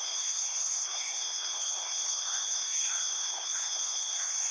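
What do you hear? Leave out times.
Night chorus of crickets and other insects: steady high-pitched trilling, with scattered short chirps at a lower pitch.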